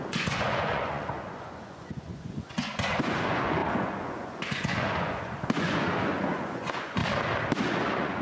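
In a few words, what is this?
fireworks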